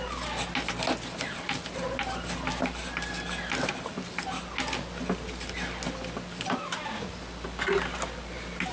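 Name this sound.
screwdriver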